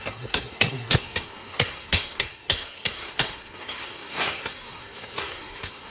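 Machete chopping through bamboo and brush: a run of sharp, irregular strikes, thickest in the first half, then sparser.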